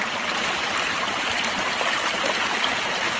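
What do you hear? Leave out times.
Shallow stream flowing over rocks.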